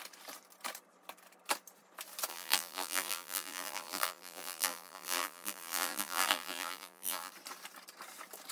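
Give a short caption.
Long cardboard shipping box being opened and handled, its flaps rustling and scraping, with irregular clicks and knocks from the stainless-steel drying-rack tubes inside as they shift and are lifted out.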